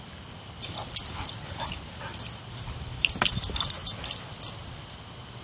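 Dog whining and whimpering in a run of short, high-pitched bursts, starting about a second in and stopping shortly before the end.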